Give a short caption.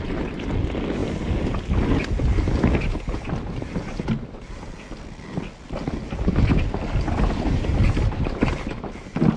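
Mountain bike ridden down a natural trail: wind on the microphone with tyre noise and rattling clicks from the bike.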